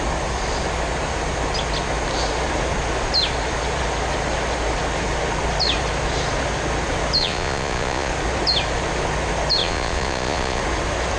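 Steady rush of a flowing stream, with a bird repeating a short high falling chirp every second or two, more often near the end.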